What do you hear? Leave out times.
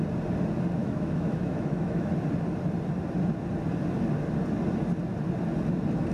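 Steady low drone of a Boeing 757 heard inside the cabin from a seat beside the engine: jet engine and rushing airflow during the descent to land.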